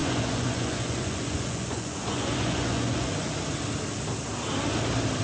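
Concept2 indoor rower's air-resistance fan flywheel whooshing with each full-slide stroke, swelling on every drive about every two and a half seconds.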